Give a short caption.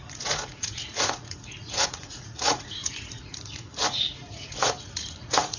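Kitchen knife chopping fresh spinach leaves on a cutting board.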